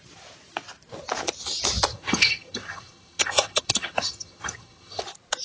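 Footsteps crunching on gritty, sandy ground, in three short bursts of sharp crackling clicks.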